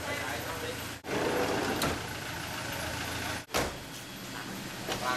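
A motor vehicle's engine idling with a steady low hum, with people talking over it. The sound cuts out abruptly twice, about a second in and again about three and a half seconds in.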